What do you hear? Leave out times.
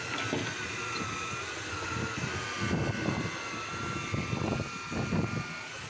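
Fishing boat's engine running steadily with a slowly wavering high whine.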